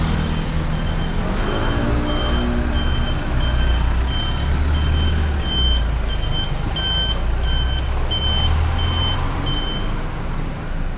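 A vehicle's reversing alarm beeping at one high pitch about twice a second over a low engine rumble. The beeps grow louder and stop shortly before the end.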